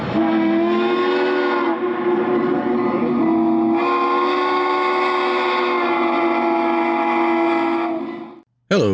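A steam locomotive's chime whistle blowing one long blast of about nine seconds, several notes sounding together, the chord shifting a couple of times before it trails off.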